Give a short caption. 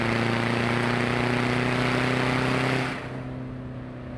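Vauxhall Astra CDTi diesel with a decat and straight-through stainless exhaust, accelerating through the gears. The engine note climbs steadily and falls back sharply at each of four gear changes.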